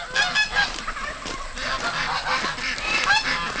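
A flock of farm fowl calling: many short, overlapping honking calls, repeated through the whole stretch.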